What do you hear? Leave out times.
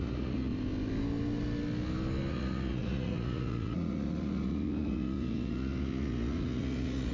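Ducati Panigale V4 sportbike heard from onboard while ridden hard: the V4 engine's note climbs and falls with the throttle and gear changes, over wind rush on the microphone.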